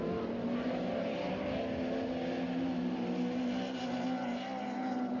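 Several small grass-track racing cars' engines running hard together as they race round the circuit, their notes wavering slightly up and down.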